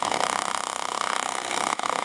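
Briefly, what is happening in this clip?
Hexbug Bobble Bot, a small battery-motor toy inside a clear plastic ball, buzzing and rattling as it rolls across a hard floor.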